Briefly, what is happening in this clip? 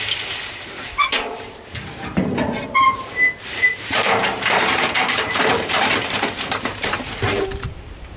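Drum cement mixer running.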